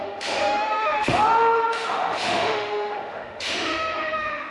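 Kendo sparring: a rapid series of bamboo shinai strikes and bare-foot stamps on a wooden floor, about five in all, each paired with a sharp kiai shout.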